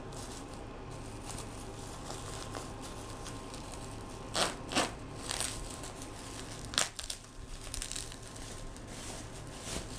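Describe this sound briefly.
Plastic mailing bag and bubble wrap being crinkled and pulled apart by hand.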